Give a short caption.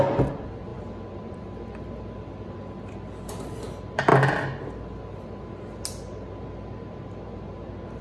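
Metal hand tools, a screwdriver and a hammer, clanking onto a wooden tabletop.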